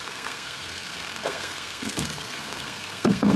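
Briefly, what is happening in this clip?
Pouring rain, a steady hiss.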